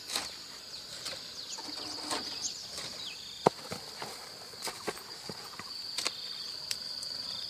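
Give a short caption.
Steady high-pitched insect drone with scattered sharp clicks and rustles.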